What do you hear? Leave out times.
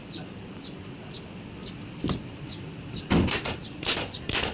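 Sharp knocks and clicks in irregular clusters, several strikes close together at a time, as a printed flex banner is fastened to the edges of a wooden frame on a workbench.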